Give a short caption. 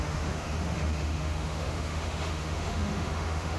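Heavy diesel earthmoving machinery engine running steadily.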